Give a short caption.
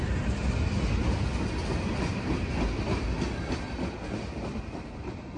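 A CSX freight train's cars rolling past, the wheels clicking over the rail joints with a steady rumble.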